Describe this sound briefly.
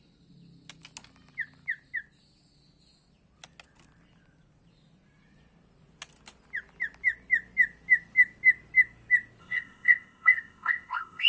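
White-rumped shama (murai batu) singing in bursts.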